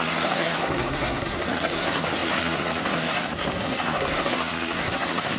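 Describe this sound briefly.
Bell 206-type turbine helicopter hovering down and touching down on a landing pad, with a steady rotor chop and a loud turbine whine.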